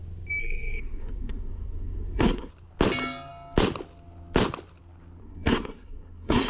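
A shot timer gives one short high beep, then a pistol fires six shots over about four seconds. Steel target plates ring after several of them, marking hits.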